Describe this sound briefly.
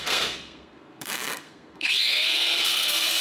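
Angle grinder grinding down fresh welds on a steel exhaust pipe.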